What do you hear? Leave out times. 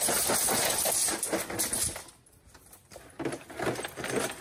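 Small grey landscaping stones tipped from a bucket into a hole in a gravel bed, clattering and rattling as they fall.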